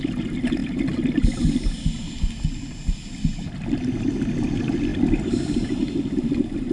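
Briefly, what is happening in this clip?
Scuba diver breathing through a regulator, heard underwater.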